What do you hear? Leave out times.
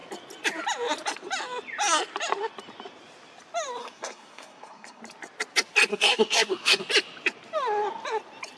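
Macaque monkeys squealing and whimpering in several bouts of high calls that slide down in pitch, mixed with many sharp clicks.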